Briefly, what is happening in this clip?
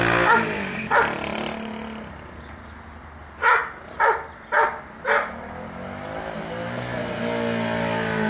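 Small single-cylinder engine of a Honda Monkey-style minibike running and revving as it rides by.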